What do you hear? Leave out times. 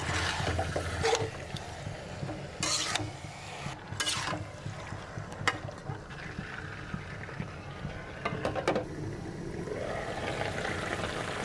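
A metal spoon stirring and scraping spiced meat in a metal wok-style pan over a steady frying sizzle, with irregular scrapes and sharp clinks of spoon against pan.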